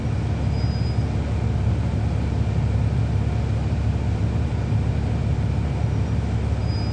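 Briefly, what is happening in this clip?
Cummins ISL9 inline-six diesel of a NABI 40-SFW transit bus running steadily, heard from inside the bus. It is a constant low drone with no clear revving or shifts.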